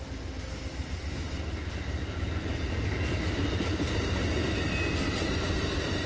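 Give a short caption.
Amtrak diesel passenger train.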